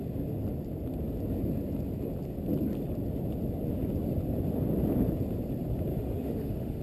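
Dogsled gliding over a snow trail behind a running dog team: a steady low rumble of the runners on the snow, with wind on the microphone.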